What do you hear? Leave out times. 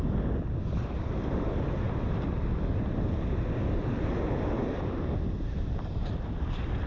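Wind buffeting the microphone over the wash of small surf breaking on a sandy beach.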